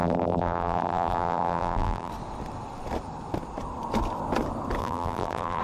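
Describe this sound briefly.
Cars passing on the road, their tyre noise swelling and fading.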